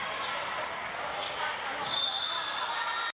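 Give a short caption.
A basketball bouncing on a wooden sports-hall floor during play, with sneaker squeaks and the voices of players and spectators echoing in a large hall.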